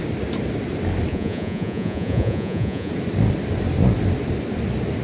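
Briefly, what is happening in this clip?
A steady low outdoor rumble with a few louder thumps, broken by three brief dropouts to silence where the picture cuts.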